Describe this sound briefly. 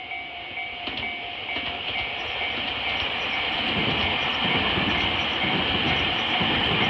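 Tobu 500 series Revaty limited-express electric train, two coupled sets, passing close by.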